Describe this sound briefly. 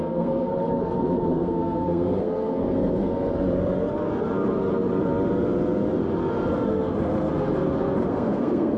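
Motorcycle engine of an orange dirt bike heard from the rider's seat, running under load through the gears. Its pitch climbs and falls with the throttle and drops sharply a few times at gear changes. Wind rush on the microphone runs under it.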